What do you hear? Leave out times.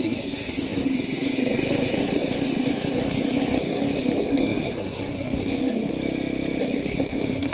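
Dirt bike engine running at low, steady throttle.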